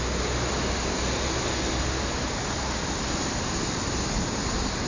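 Steady roar of rough sea surf breaking on a shingle beach, with a deep continuous rumble underneath.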